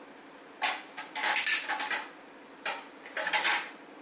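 A white plastic spoon stirring a sprouted moong salad in a bowl, scraping and clicking against the bowl in about five short bouts.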